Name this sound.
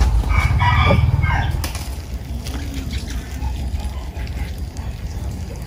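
rooster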